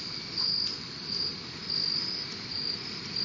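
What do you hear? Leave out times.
Crickets chirping in a steady, pulsing high-pitched chorus, with a few short faint bird chirps.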